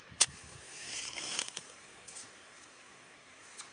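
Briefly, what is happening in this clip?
Handling sounds.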